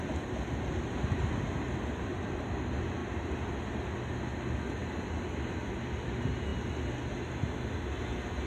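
Double-stack intermodal container well cars rolling past, giving a steady, even wheel-on-rail noise.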